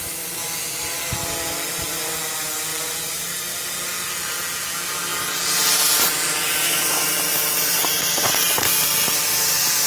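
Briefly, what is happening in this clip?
F450 quadcopter's motors and propellers whirring steadily as it hovers overhead, their pitch wavering as the motor speeds adjust.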